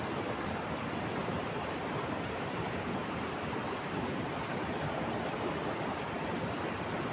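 Fast, shallow river rushing over rocks: a steady, even rush of water with no breaks.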